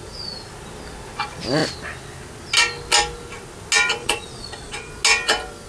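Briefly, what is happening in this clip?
Wrench clinking against steel oil-line fittings as they are tightened on an engine block: a dozen or so irregular, sharp metallic clinks that ring briefly.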